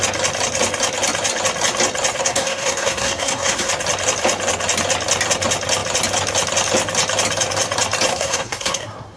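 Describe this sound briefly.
Domestic sewing machine running steadily in a fast, even stitching rhythm as it sews a fall onto a mekhela.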